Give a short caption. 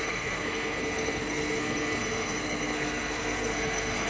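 TPE glove-film extrusion line running: a loud, steady industrial hum and hiss with several steady whining tones.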